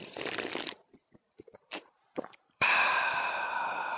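A sip of coffee from an insulated mug with a slurp of air, a few small clicks, then a long voiced exhale, a sigh, starting about three seconds in.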